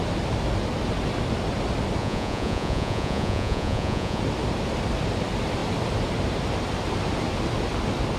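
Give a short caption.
Fast water of a mountain stream rushing, a loud, steady, unbroken noise.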